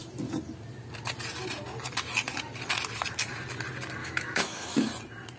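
Small clicks and rustles of a cardboard matchbox being handled and opened and a matchstick taken out, with two sharper clicks near the end, over a faint steady low hum.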